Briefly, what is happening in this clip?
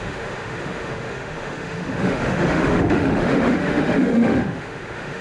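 Hurricane-force wind roaring in repeated gusts, surging and easing.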